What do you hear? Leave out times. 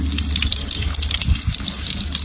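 Water showering from a watering can's rose head onto rose leaves and petals, a steady hiss of spray with a dense spatter of droplets hitting leaves and dripping down.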